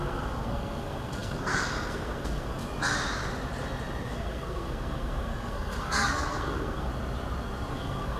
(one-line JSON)
{"title": "from/behind window, Mladinska, Maribor, Slovenia - crows", "date": "2014-08-05 10:57:00", "latitude": "46.56", "longitude": "15.65", "altitude": "285", "timezone": "Europe/Ljubljana"}